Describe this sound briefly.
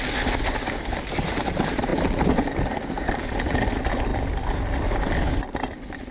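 Mountain bike descending a dirt and leaf-covered trail: wind buffeting the microphone and the tyres rolling over the ground.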